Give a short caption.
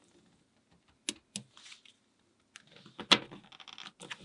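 Small magnetic balls clicking sharply as they snap together, with soft rattling between.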